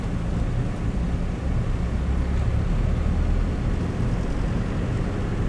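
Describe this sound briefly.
Land Rover driving, heard from inside the cabin: a steady low rumble of engine and tyres.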